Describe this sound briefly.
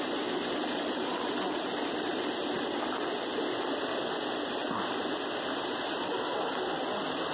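Steady rush of flowing stream water, even and unbroken, with a few faint clicks.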